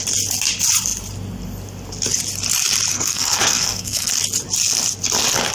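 Salted, shredded white cabbage crunching and crackling as hands press it down into a glass jar, in a run of irregular crunches that come mostly in the second half. The crunch shows the cabbage is still crisp after salting.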